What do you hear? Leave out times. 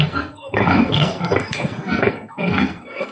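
Newborn piglet squealing and grunting in short repeated cries while its needle teeth are clipped.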